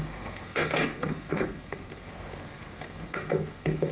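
Scattered light metallic clicks and knocks of small parts being handled on a Babetta moped engine while a chain sprocket is being fitted: a cluster about half a second in and a few more around three and a half seconds in.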